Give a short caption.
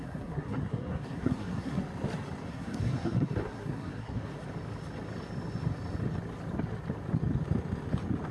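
Low, uneven rumble of wind buffeting the microphone aboard a boat on open water.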